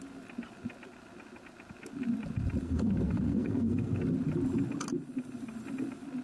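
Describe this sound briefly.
Scuba breathing through a regulator heard underwater.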